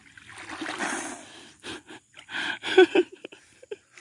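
Hard breathing and short gasps of a person swimming through deep water, with a breathy exhale about a second in and a few quick voiced puffs near the end.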